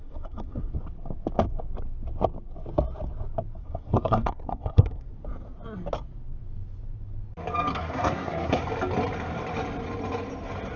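Scattered clicks and knocks of hands and tools working on plastic trim and steering-column parts under a car's dashboard. About seven seconds in, the sound cuts abruptly to a denser, steady background.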